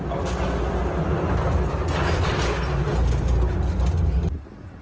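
Skyride cable car running along its cable: a steady low rumble with some clatter, cutting off abruptly about four and a half seconds in.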